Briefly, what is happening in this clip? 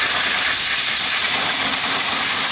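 High-pressure washer jet hissing steadily as it blasts mud off a car's tyre, plastic hubcap and wheel arch.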